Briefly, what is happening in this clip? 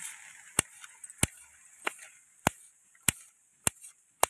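Small kitchen knife chopping green chillies on a metal plate.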